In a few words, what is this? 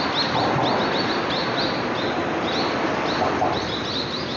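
freight train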